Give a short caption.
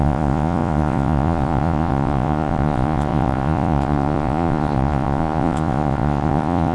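Steady airliner cabin noise in flight: the even rush of engines and airflow, heaviest in the low range.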